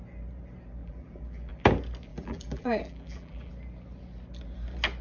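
Knocks on a stone tabletop as a tarot deck is handled: a sharp, loud knock about one and a half seconds in and a lighter one about four and a half seconds in, with a brief sound falling in pitch between them, over a steady low hum.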